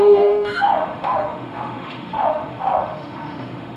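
A held sung note with guitar dies away just after the start, then about six short yelping calls from an animal are spread over the next two and a half seconds.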